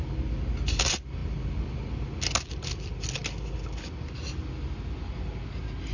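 90% silver Roosevelt dimes clinking against each other and against the loose coins as a stack is handled. There is a quick run of clinks about half a second in, the loudest clink comes about two seconds in, then a few scattered clicks follow.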